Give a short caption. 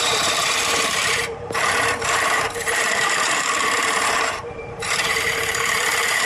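A turning tool cutting into a large wooden blank spinning on a wood lathe: a continuous scraping hiss of shavings being cut, with a steady hum underneath.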